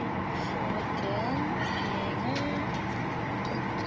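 Steady drone of airliner cabin noise, engine and airflow noise inside the passenger cabin, with no breaks or changes.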